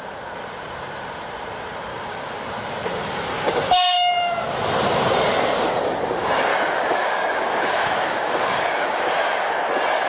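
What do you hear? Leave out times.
EP08 electric locomotive and its InterCity coaches passing through a station at speed.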